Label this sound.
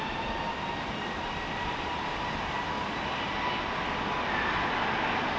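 jet engine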